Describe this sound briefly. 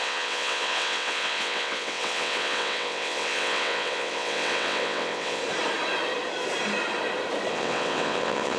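Freight train of loaded tank cars rolling past at track speed, about 40 mph: a steady rumble and clatter of steel wheels on the rails.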